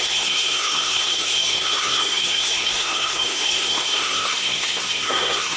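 Small forest stream trickling, with a steady high-pitched hum above it. A short call repeats about once a second throughout.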